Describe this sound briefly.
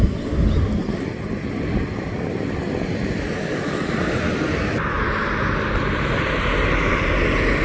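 A vehicle going by.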